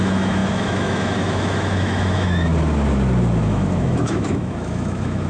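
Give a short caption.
Kubota DC-70 combine harvester's diesel engine and drives running steadily under load, with a steady high whine.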